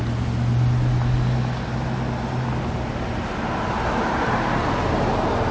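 Passing road traffic: a low, steady vehicle hum, then a broad rush of a passing car swelling over the last couple of seconds.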